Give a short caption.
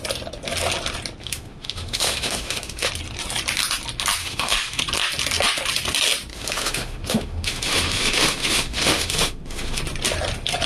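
Clear plastic bag crinkling and rustling as a boxed power supply is lifted out and unwrapped, with cardboard packaging being handled.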